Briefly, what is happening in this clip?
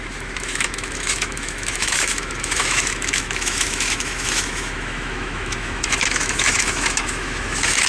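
Paper takeout bag and paper wrapper rustling and crinkling as the food is unpacked, with a plastic container handled.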